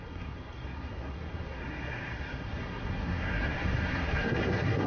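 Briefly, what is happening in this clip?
Car driving slowly, its road and wind noise growing louder.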